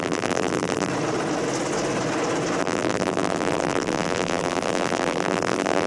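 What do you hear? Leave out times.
Sikorsky UH-60A Black Hawk helicopter in flight, its main rotor and twin turboshaft engines running loud and steady.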